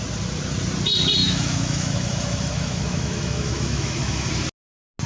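Steady low outdoor background rumble with a short high-pitched squeak about half a second in. The sound cuts out completely for about half a second near the end.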